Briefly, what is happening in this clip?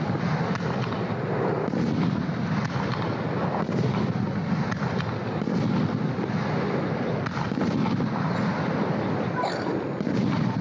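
Aerial fireworks shells bursting one after another.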